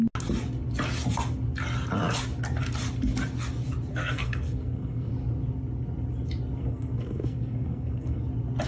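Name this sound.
dog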